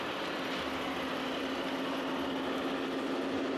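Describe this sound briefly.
Radio-controlled scale crawler truck's electric motor and gearbox giving a steady hum as it drives over dirt.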